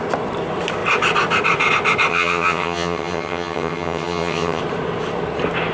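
Rottweiler panting quickly in a run of short breaths for about two seconds, then quieter.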